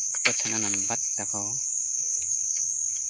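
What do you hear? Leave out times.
Insects chirring in a steady high-pitched drone.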